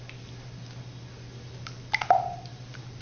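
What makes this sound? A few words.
mixing bowl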